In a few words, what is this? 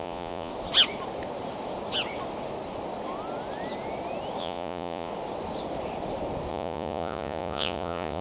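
bird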